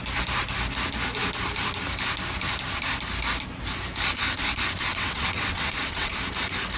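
Left button of a Logitech G Pro X Superlight gaming mouse, fitted with a new Omron China 10M micro switch, clicked over and over in a rapid, even rhythm, with a brief pause about three and a half seconds in. This is a test of the replaced switch, whose click is described as much more stable than the old Omron China G-type.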